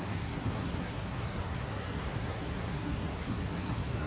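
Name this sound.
waterfall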